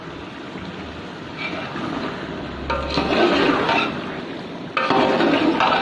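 A pot of bottle gourd and chicken curry bubbling as it simmers, a steady hiss of bubbling that grows louder about three seconds in and again from about five seconds.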